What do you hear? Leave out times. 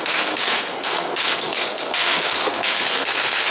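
Ground firework fountain spraying sparks with a loud, steady hiss.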